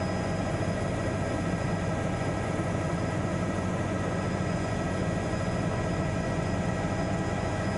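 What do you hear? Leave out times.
Helicopter engine and rotor noise heard from inside the cabin in flight.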